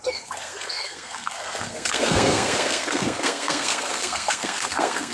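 River water splashing hard as a person wading chest-deep thrashes about. The splashing starts suddenly about two seconds in and goes on as a run of repeated splashes.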